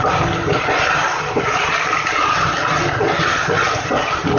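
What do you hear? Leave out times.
Chopped vegetables frying in oil in a kadai, with a faint sizzle, and a wooden spatula scraping and tapping against the pan now and then as they are stirred.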